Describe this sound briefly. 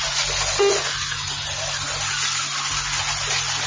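HO-scale slot cars running laps on the track: a steady high whirring hiss of the tiny motors and pickup shoes on the rails.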